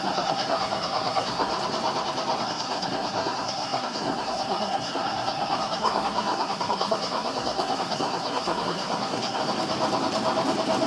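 HO-scale model trains running: the electric motors of BR 50 model locomotives hum and the wheels of a long train of tank wagons rattle over the track in a steady, dense clatter that grows a little louder near the end.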